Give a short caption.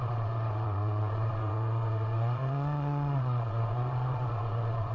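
Two-stroke chainsaw idling.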